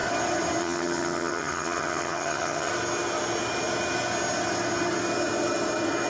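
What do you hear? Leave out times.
Vintage Bissell bagged upright vacuum cleaner: after a few faint clicks.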